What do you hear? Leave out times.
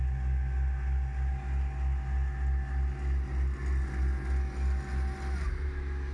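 Hamm HD 8 tandem asphalt roller running: a deep steady engine drone with a fast pulsing in level.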